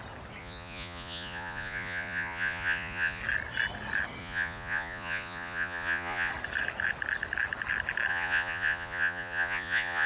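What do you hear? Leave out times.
Frogs trilling in long, fast-pulsed bouts at one steady pitch, several voices overlapping.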